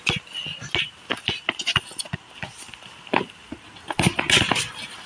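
Irregular short knocks of running footsteps and touches of a football being dribbled on dry dirt, a little denser near the end.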